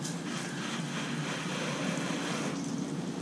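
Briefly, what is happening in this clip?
Water spraying steadily from a hose nozzle onto a motorcycle and wet driveway.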